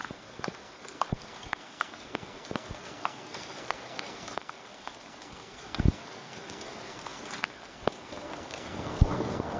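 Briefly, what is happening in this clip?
Steady rain falling.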